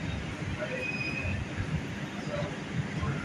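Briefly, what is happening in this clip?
New York City subway train running, a steady low rumble heard from inside the car.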